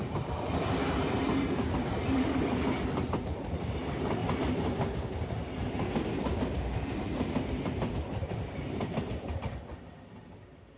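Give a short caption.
Hamburg S-Bahn class 474 electric train passing close by, wheels and rails clattering.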